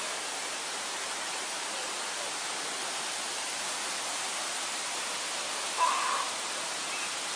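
Rushing whitewater of a rocky mountain stream cascading over boulders below a waterfall, a steady, even roar. A brief louder sound cuts in about five and a half seconds in.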